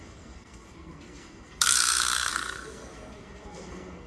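A can of non-alcoholic beer (Sapporo Premium Alcohol Free) being opened by its pull tab: a sudden hiss of escaping gas a little under two seconds in, fading away over about a second.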